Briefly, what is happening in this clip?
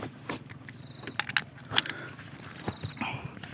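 Footsteps and rustling through dry grass and brush: irregular crunches and snaps. Faint high chirping repeats in short runs in the background.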